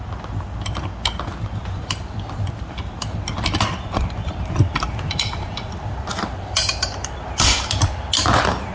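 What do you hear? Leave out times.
Steel parts of a Jeep CJ7 emergency-brake assembly clicking and clacking as they are handled and fitted together by hand. Scattered sharp clicks, with a few louder knocks.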